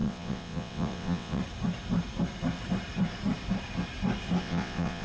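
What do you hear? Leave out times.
Steam tank locomotive working a train.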